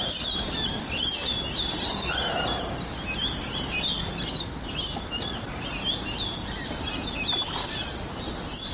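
Many small birds chirping and twittering all the while, with overlapping short calls, over a low steady background rumble.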